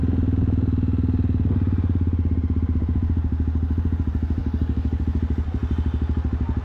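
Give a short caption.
Jawa Perak's 334 cc single-cylinder engine running steadily while the motorcycle is ridden along the road.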